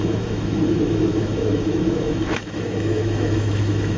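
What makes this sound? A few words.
golf club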